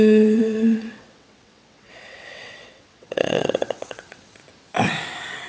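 A woman's voice holding a drawn-out hesitation sound for about a second, then breathing, with a quick run of soft clicks about three seconds in and a sharper breath about four and a half seconds in that fades away.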